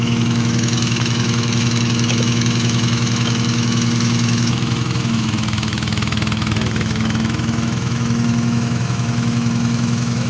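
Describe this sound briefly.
A small engine running steadily at a constant speed, with an even hum that does not change.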